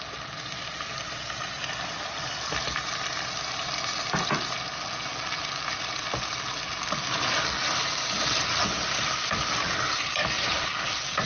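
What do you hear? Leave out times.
Wooden spoon stirring chicken and boiled spinach in a large aluminium pot, the mix faintly sizzling.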